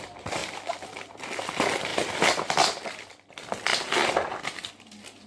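Plastic mailer bag crinkling and a cardboard box rustling and scraping as the box is pulled out of the bag, in several irregular bursts, loudest in the middle and again about three and a half seconds in.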